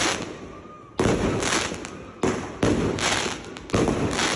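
Fireworks going off close by: four sharp bangs, each followed by about a second of fading crackle as the burst's sparks pop.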